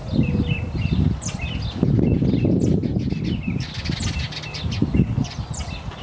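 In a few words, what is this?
bird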